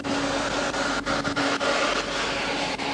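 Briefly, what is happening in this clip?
Steady hum of idling vehicle engines with road noise, broken by several very brief gaps in the sound.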